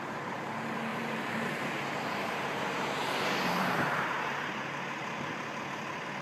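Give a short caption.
Road traffic noise: a steady hum of vehicle engines and tyres.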